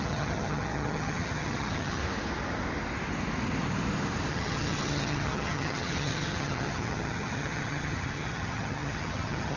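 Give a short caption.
Steady road traffic: car and truck engines and tyres going by.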